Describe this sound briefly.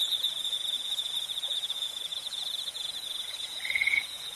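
Insects trilling: a steady, high, rapidly pulsing trill.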